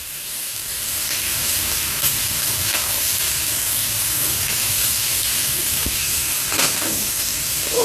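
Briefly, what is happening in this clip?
Bacon sizzling on a barbecue.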